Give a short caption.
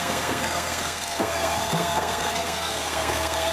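Firewood processing machine's vertical band saw running steadily and cutting through a log, with the machine's steady motor hum underneath and a few light knocks of wood on the table.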